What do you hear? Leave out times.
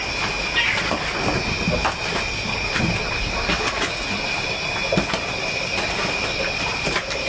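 A steady, high-pitched chorus of insects, with scattered crackles and pops from a burning wood fire.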